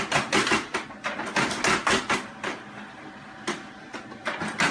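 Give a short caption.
Multifunction printer running with a faint steady hum, broken by repeated bursts of rapid clicking and paper rustling as a cat paws at the pages feeding out.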